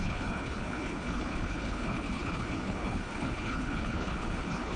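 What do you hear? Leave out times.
Bybanen Stadler Variobahn light-rail tram running along its track, heard from inside the driver's cab: a steady rumble of wheels and drive with a faint high whine.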